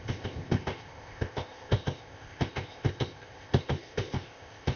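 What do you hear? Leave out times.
A train rolling past at steady speed.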